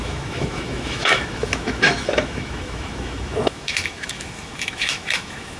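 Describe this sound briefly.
Workshop machinery: a steady hum.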